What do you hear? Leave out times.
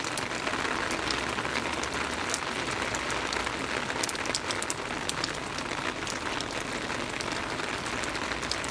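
Soft rain falling steadily: an even hiss scattered with small drop taps.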